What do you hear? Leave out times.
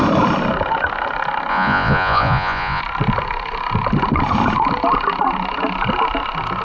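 A diver's breathing heard underwater.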